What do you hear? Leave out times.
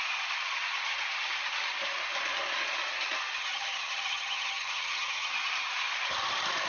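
Battery-powered Plarail toy trains, MTR Airport Express models, running on blue plastic track.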